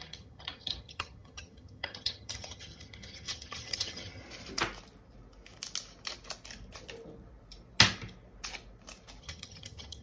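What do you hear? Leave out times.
Small plastic bags of diamond painting drills crinkling as they are handled and opened, with many scattered sharp clicks and rattles of the drills and their containers.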